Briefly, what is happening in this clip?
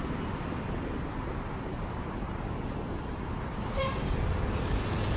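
Street traffic at a city intersection: cars passing steadily.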